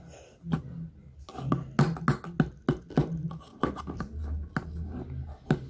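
A flat stick stirring a thick slime mixture in a plastic cup, knocking and scraping against the cup's sides in a run of irregular clicks and taps.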